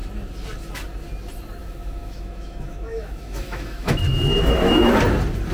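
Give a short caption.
London Underground Central line train (1992 stock) slowing to a stop, its motor whine falling, under a steady low rumble.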